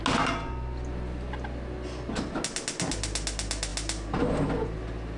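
A single knock, then a quick run of even, ratchet-like mechanical clicks, about ten a second for under two seconds.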